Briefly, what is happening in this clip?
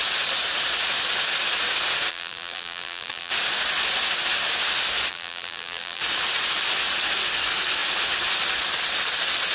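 Hail pelting a wooden deck, its railing and the shingle roof beside it: a dense, steady hiss of countless small impacts that doesn't let up.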